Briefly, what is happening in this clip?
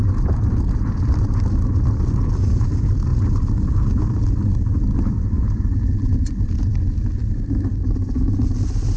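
Steady, loud low rumble of wind buffeting and ride vibration on a bike-mounted camera, with tyre noise as a cyclocross bike rolls over leaf-covered grass.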